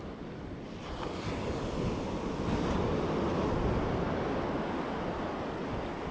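Surf breaking and washing up the beach, swelling louder about a second in as a wave rushes in, with wind on the microphone.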